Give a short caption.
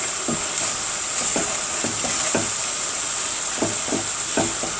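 Spice paste of ground garlic and shallot sizzling in oil in a non-stick frying pan while it is stirred and scraped with a silicone spatula. A steady sizzle runs under frequent short spatula scrapes.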